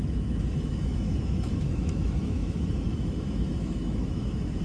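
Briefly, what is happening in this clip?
Steady low rumble of a passenger plane heard from inside the cabin, engines and airflow.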